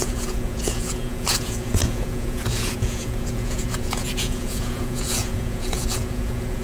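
A stack of trading cards being flipped through by hand, with soft sliding and flicking as each card is moved, and a sharper snap about two seconds in. A faint steady hum runs underneath.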